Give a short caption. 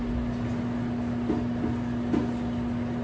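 Dishes, cookware and utensils clattering and knocking.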